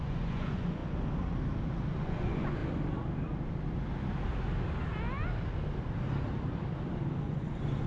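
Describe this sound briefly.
Steady motor-traffic noise of a busy street with many motorbikes, under a constant low engine hum and road noise from the moving vehicle carrying the recording. Short high chirps and squeaks cut through now and then.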